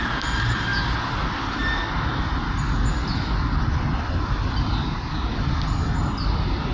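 City street ambience: a steady low rumble of traffic with a few short, high bird chirps, and two sharp clicks, the louder one near the end.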